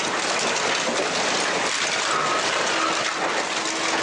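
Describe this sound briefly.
Industrial mobile shredder running, with shredded scrap clattering off its discharge conveyor: a dense, steady rattle made of many small knocks.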